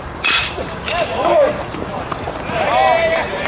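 A metal baseball bat strikes a pitched ball with one sharp, ringing ping about two-thirds of half a second in. Shouted calls from players follow, once shortly after the hit and again near the end.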